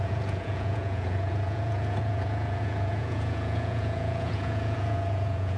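Polaris Trail S 1000 side-by-side driving slowly along a dirt trail, heard from the seat: its twin-cylinder engine running at a steady low speed with a steady whine over the low hum.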